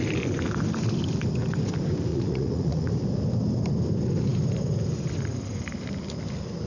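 Slow, careful footsteps with light crackles from dry fallen reed stalks underfoot, over a low steady rumble that eases off about five seconds in.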